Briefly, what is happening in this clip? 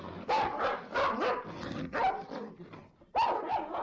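Dogs barking in three separate recordings.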